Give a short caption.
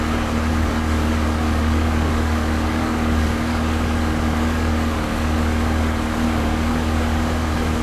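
Pontoon boat motor running steadily at medium speed, heard close to the motor: a constant low drone with a steady pitched tone over it, holding the same pitch and level throughout.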